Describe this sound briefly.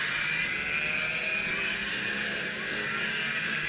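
Racing kart engines running on the circuit: a steady, overlapping drone of several karts lapping, with no single kart passing close.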